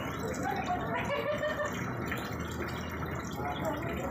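A Bangkok gamecock rooster clucking: a quick run of four or five short, low clucks about a second in, over a steady background hiss.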